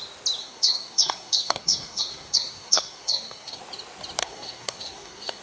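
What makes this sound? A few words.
songbird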